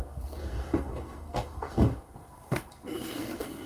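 Light knocks and clicks of things being handled, about five in the first three seconds, over a faint low hum that fades out about two seconds in.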